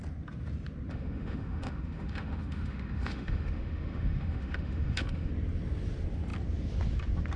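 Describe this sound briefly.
Wind buffeting the microphone outdoors, a steady low rumble.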